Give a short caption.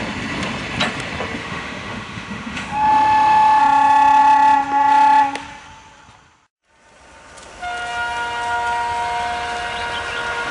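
Passenger coaches rumbling past with the click of wheels over rail joints, while a train horn sounds three long blasts.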